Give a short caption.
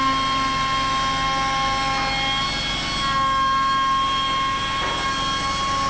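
Handheld air grinder on a coiled air hose, running at high speed with a steady high whine, held against the lower edge of the front bumper.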